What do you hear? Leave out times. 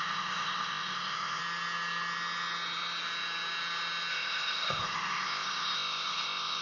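Small handheld electric mini blower running steadily, a low hum with a higher whine over it, blowing a puddle of acrylic paint outward into a bloom.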